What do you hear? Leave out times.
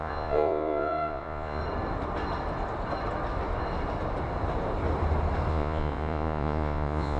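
NJ Transit locomotive-hauled commuter train with multilevel coaches rolling past on a nearby track: a steady rumble of wheels and motors.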